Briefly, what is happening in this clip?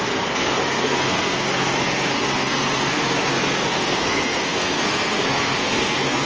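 PP plastic-film crushing and washing line running: a loud, steady mix of machine noise and rushing wash water, with a low motor hum underneath.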